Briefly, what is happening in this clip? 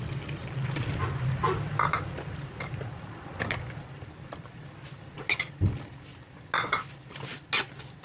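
Metal spatula stirring vegetables in a simmering sauce in a steel wok, with many sharp clinks and scrapes of the spatula against the pan.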